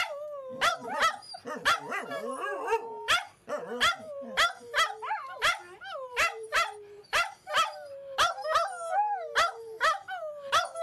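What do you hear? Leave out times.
A corgi and a border collie–corgi mix howling together.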